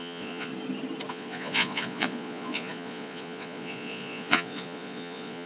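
Computer keyboard typing: irregular, scattered key clicks, with one louder keystroke about four and a half seconds in.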